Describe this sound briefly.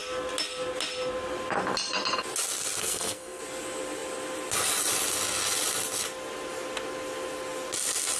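Metal tools knocking, scraping and clinking against the rusty parts of a scrapped 1115 single-cylinder diesel engine as it is taken apart.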